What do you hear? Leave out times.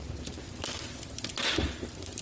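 Wood fire burning in a glass-fronted fireplace insert: irregular crackles and sharp pops over a steady low rush of flame.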